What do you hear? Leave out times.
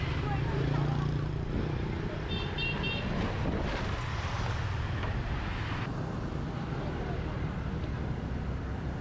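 Motor scooters passing close by on a bridge lane, their small engines running and fading, over a steady rumble of wind on the microphone.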